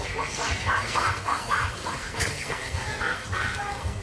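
Rhesus macaque biting and chewing a ripe papaya, a run of short wet chewing sounds about four a second, with a sharp click a little past halfway.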